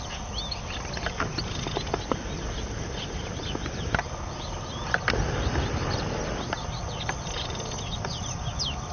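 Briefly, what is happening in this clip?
Flock of streaked weavers chattering.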